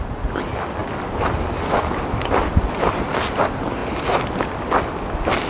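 Footsteps walking along a dirt forest trail, a steady pace of about two steps a second.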